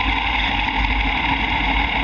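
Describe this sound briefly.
Onboard sound of a sprintcar's V8 engine running and overloading the in-car microphone, mixed with wind and rushing noise.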